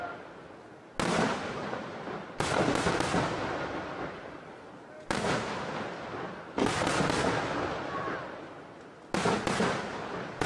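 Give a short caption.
Aerial firework shells bursting in repeated salvos: a single sharp bang.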